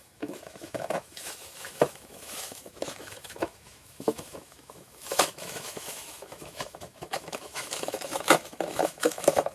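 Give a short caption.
Clear plastic toy packaging being handled and worked open.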